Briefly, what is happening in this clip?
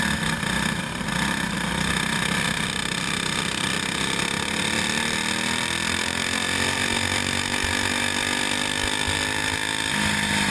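Racing go-kart engine heard from onboard the kart, running hard under racing throttle.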